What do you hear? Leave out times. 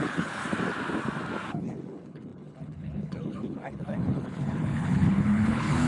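Classic rally cars accelerating hard away on a tarmac stage, one car after another, with the engine note rising through the gears on each run. The sound breaks off abruptly a few times as the next car begins.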